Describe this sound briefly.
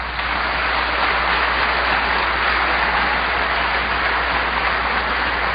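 Large audience applauding.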